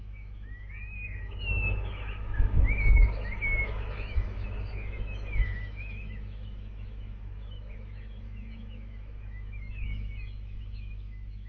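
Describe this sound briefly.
Birds singing at dawn, many short chirps and whistles, over a low steady hum. Three spells of deep rumbling thuds.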